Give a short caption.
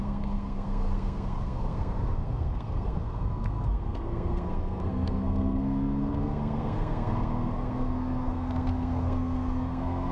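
Subaru BRZ's 2.0-litre flat-four engine heard from inside the cabin at track speed, its pitch climbing as it pulls through the revs.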